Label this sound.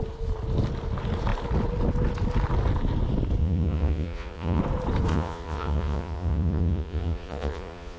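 electric skateboard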